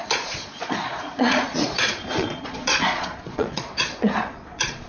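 Eating sounds from spicy noodles: short slurps and sharp breaths through the mouth, coming several times at irregular intervals.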